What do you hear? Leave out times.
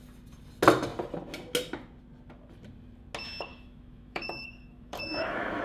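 Metal bowl and paddle of a Cuisinart compressor ice cream maker clattering and knocking as they are fitted into the machine.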